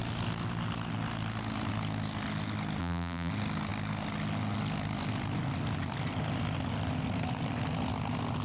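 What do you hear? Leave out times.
Packard Merlin V-12 engines of P-51 Mustang fighters running at low power while taxiing.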